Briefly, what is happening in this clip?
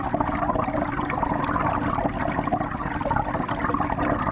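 Steady wash of circulating water in a 55-gallon home aquarium, even and unbroken, with most of its sound low and muffled.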